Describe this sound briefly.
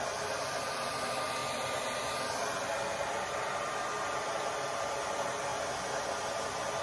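Handheld hair dryer blowing steadily, drying a wet garment.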